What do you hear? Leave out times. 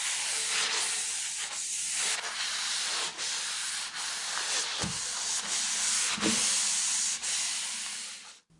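Cloth rubbing linseed oil varnish into a wooden knife handle in quick back-and-forth wiping strokes.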